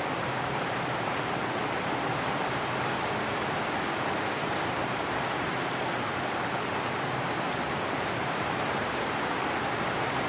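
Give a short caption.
Steady heavy rain falling on the leaves of a tree, an even hiss without a break.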